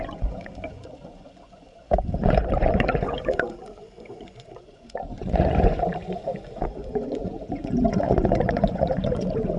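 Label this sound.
underwater bubbles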